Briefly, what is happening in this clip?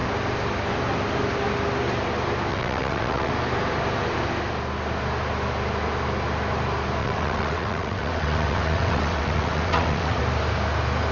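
Steady hum and rushing noise inside a passenger train coach.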